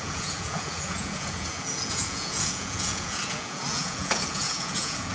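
Komatsu PC200 hydraulic excavator's diesel engine running steadily, with a single sharp knock about three-quarters of the way through.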